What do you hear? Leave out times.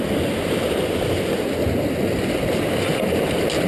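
Hand-chain hoist (chain block) being worked by pulling its hand chain.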